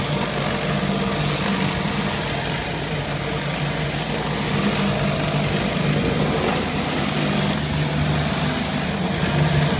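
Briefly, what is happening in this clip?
Hot-water pressure washer running steadily: a constant engine hum under the hiss of water jetting from a Viper surface cleaner's spinning spray bar onto tile.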